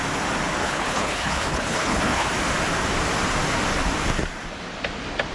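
Sea surf washing steadily against the rocks, which drops away abruptly a little under four and a half seconds in, followed by a couple of faint clicks.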